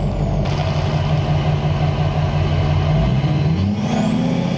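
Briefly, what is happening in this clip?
2005 Duramax pickup's 6.6-litre turbo-diesel V8 at full throttle in a drag-strip pass.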